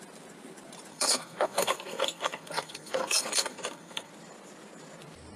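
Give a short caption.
Steel workshop parts clinking, knocking and scraping as they are handled and set down on a wooden workbench: a pipe clamp with its bolt, a steel pipe and a welded plate socket.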